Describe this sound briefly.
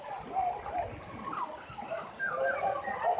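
Indistinct children's voices and calls mixed with water splashing and sloshing in a swimming pool.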